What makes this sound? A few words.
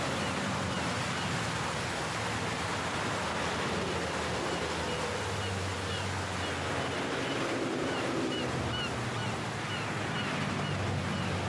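ocean waves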